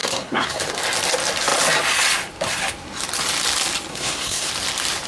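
Thin protective wrapping crinkling and rustling in irregular bursts as a small dashcam is pulled out of it by hand, after a light knock at the start.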